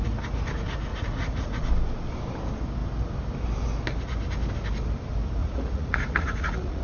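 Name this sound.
pencil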